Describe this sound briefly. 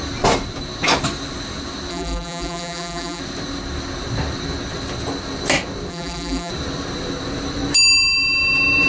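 Electric train running along the track, heard from the driver's cab: a steady running rumble broken by a few sharp clicks.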